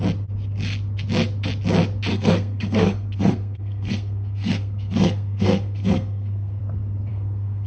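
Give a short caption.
Pencil scratching on canvas as an outline is sketched, in quick runs of short strokes with brief pauses between them. A steady low hum sits beneath.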